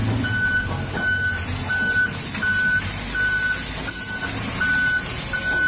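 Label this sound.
reversing alarm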